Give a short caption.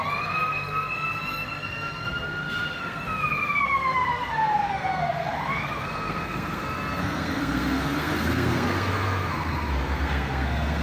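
Emergency vehicle siren in a slow wail.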